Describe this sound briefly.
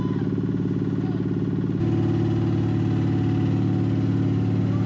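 An engine running steadily at a constant speed.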